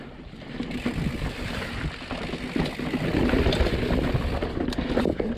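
Specialized Status mountain bike ridden over slab rock: a steady rumble of tyres and rattling of the bike, with a few sharp knocks.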